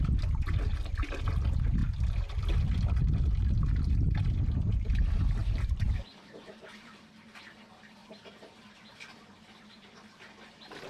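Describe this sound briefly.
Water pouring from a metal pipe into plastic buckets, splashing and trickling as they fill.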